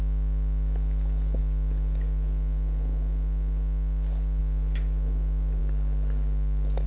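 Steady electrical mains hum, a low buzz with a stack of overtones, picked up by the recording setup, with a couple of faint clicks.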